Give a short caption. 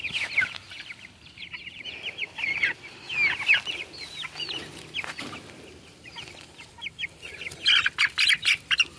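A flock of young white chickens peeping and cheeping steadily in short, high calls.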